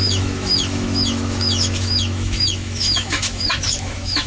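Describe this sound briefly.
Chickens peeping.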